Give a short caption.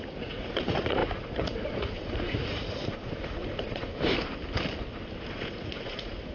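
Mountain bike ridden fast over a bumpy dirt forest trail: a steady rolling noise from the tyres, broken by frequent sharp knocks and clatters as the bike goes over roots and bumps.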